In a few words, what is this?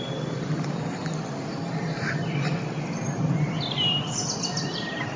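birds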